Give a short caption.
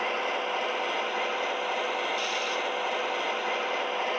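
MTH Proto Sound 3.0 freight-yard effect from the model diesel's onboard speaker: the crew working on the locomotive's brake shoes, a steady work noise over a constant hum.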